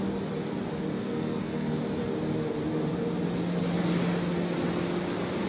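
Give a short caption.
Storm surf and wind rushing as big waves break against a pier.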